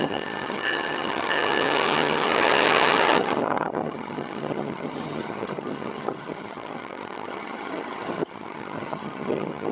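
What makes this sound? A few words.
train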